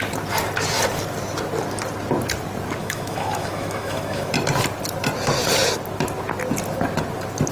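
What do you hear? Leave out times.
Close-miked eating: chewing and biting chicken curry and rice.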